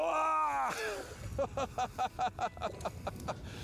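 A man's long, drawn-out whoop that rises and falls, followed by a quick run of laughter.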